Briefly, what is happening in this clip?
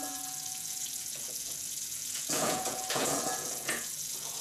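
Kitchen tap running into a stainless steel bowl in the sink, with the bowl knocking and ringing a few times as it is handled.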